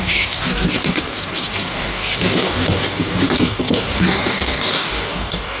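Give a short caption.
Small clicks, scrapes and rustles of gloved hands and a screwdriver fitting a replacement motor into a cordless drill's plastic housing.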